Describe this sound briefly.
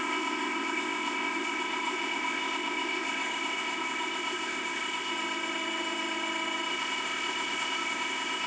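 Hydraulic power unit of a Schiavi HFBs 50-25 press brake, its electric motor and pump running unloaded with a steady whine made of several even tones that hold unchanged throughout.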